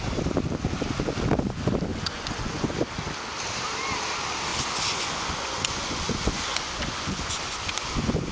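Wind buffeting the camera's microphone in gusts, over small waves breaking on the shore, with faint voices in the background.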